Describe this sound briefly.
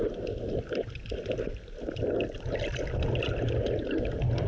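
Underwater sound heard through a submerged GoPro.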